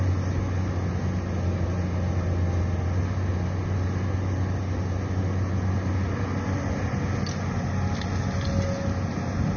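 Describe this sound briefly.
Caterpillar 320 excavator's diesel engine running steadily as it digs and loads soil into a dump truck.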